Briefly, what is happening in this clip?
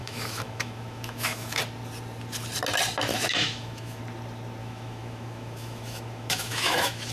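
Hand work at a woodworking bench: thin wood veneer and paddle blanks handled and set down in sharp taps and clicks, with short scratchy rubbing as a pencil is drawn around a paddle template.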